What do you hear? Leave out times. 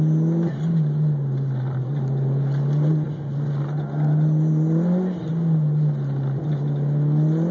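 Mitsubishi DSM's 4G63 inline-four engine heard from inside the cabin, revs rising and falling as the car accelerates and brakes through an autocross cone course.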